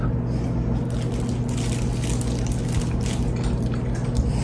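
A person eating ramen noodles: soft, wet chewing and mouth sounds, over a steady low electrical hum.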